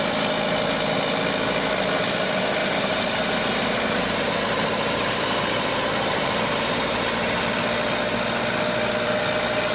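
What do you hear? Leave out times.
Diesel engine of a 1967 Caterpillar 955K crawler loader running steadily.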